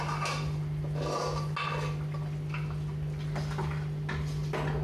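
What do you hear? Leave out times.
A metal spoon scraping and clinking against a metal pan and a steel cooking pot as food is scraped out and stirred, with scattered sharp knocks. A steady low hum runs underneath.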